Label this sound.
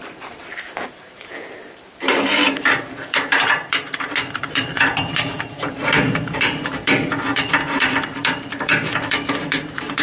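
lighter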